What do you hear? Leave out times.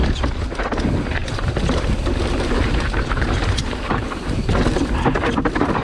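Mountain bike descending a rocky downhill track at speed: wind buffeting the microphone, tyres rumbling over rock and gravel, and a constant rattle of clicks and knocks from the bike over the bumps.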